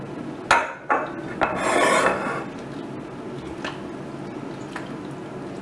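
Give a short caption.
A spatula stirring diced cucumbers and onions in salt brine in a mixing bowl.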